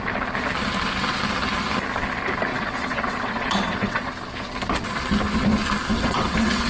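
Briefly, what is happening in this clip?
Earthenware pot lid clinking as it is lifted off a pot of boiling rice.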